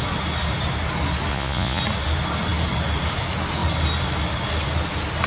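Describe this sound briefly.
High-pitched insect trilling in evenly pulsed runs that break off and resume several times, over a low steady hum.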